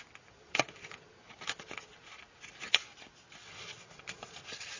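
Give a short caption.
Origami paper rustling and crinkling as fingers fold and crease it, with irregular sharp crackles throughout.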